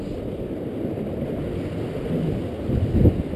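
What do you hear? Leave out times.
Rushing river water churning through a rotary screw fish trap.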